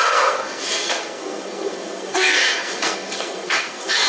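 A woman breathing hard with sharp exhalations during burpees, about three heavy breaths, with a few sharp thumps and slaps of hands and feet landing on an exercise mat.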